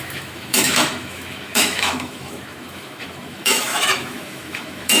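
Flat metal spatula scraping and knocking against a metal kadai while stirring shredded ash gourd with mung dal and spices. There are four sharp strokes, one to two seconds apart.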